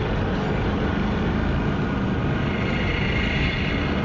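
Motorcycle running steadily on the road, with engine and road noise at an even level.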